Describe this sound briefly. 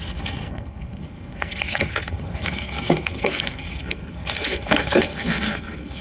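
Small kraft-paper packet rustling and crinkling as gloved fingers handle it on the board's deck.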